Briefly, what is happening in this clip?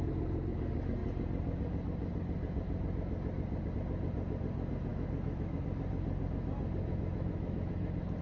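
Fishing boat's engine running steadily, a continuous low drone with an even rhythmic beat.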